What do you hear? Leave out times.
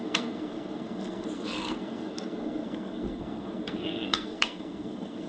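Cutlery clinking against plates during a meal: a few sharp clicks.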